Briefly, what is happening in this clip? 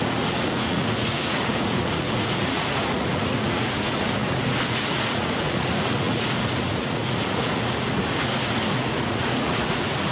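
Water rushing and splashing past a moving boat's hull with wind on the microphone, over a steady engine drone.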